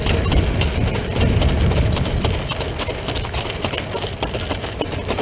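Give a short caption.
Steady rumble of wind and wheels on a dirt track, heard from a camera riding on a harness-racing sulky behind the horse.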